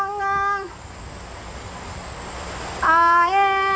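A high voice singing long, steady held notes: one note ends just under a second in, then after a pause with only hiss another note begins about three seconds in and steps up a little in pitch.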